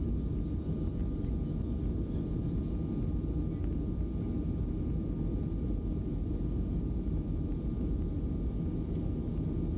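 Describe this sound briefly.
Steady cabin noise of a Boeing 737-500 climbing after takeoff, heard inside the cabin over the wing: a loud, even low roar of its CFM56-3 engines and rushing air.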